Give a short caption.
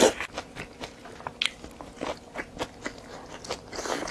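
A person chewing and biting food, with crunches.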